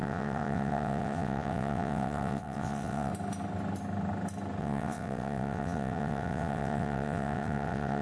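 Refrigerant recovery station's compressor running steadily as it draws refrigerant out of the installation, a constant hum with fixed pitches. A few light clicks and taps come in the middle.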